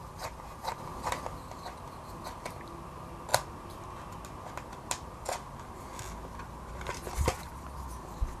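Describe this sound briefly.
Precision screwdriver bit working the tiny case screws of a Sony WM-EX610 Walkman cassette player: quiet, irregular small clicks and ticks of metal on metal.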